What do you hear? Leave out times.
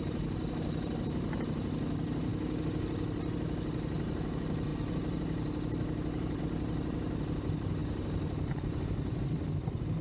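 Motorcycle engine running steadily under way, heard from on board.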